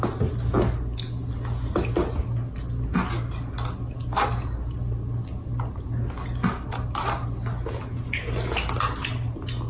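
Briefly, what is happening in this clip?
A person eating chicken tinola soup with moringa leaves from a spoon: chewing, with irregular short wet mouth clicks and smacks, over a steady low hum.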